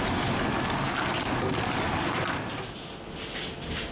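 Wet, squelching sounds of meat being mixed by hand in a metal pot, with a few light clicks, going quieter about three seconds in.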